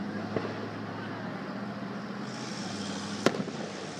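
Fireworks going off: a small pop about half a second in, then one sharp bang about three and a half seconds in with a couple of smaller cracks right after it, over a steady low hum.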